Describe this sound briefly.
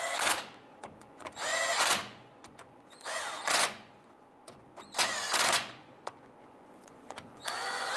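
Cordless driver with a socket spinning down differential cover bolts one after another.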